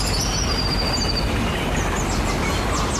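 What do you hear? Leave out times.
Forest ambience at night.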